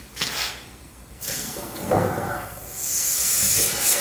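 Two-post vehicle lift being lowered: a hiss from the lowering valve starts about one and a half seconds in and grows louder.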